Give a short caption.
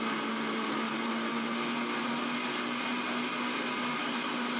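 Countertop blender running steadily as it whips eggs and margarine for a cake batter.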